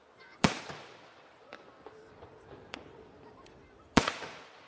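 Aerial firework shells bursting: two loud booms about three and a half seconds apart, each trailing off as it echoes, with smaller sharp pops and crackles in between.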